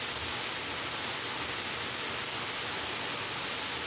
AMB FryingOnions FoleyRainStorm
Sound taken from frying onions in a pan. Foley represents rain. Captured indoors.
Sound Devices MixPre-6 and Sennheiser 416.
rain, foley, weather, storm